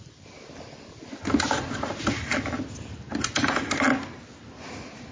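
Handling noise: a run of irregular plastic clicks and rustles, busiest between about one and a half and four seconds in, with no motor running.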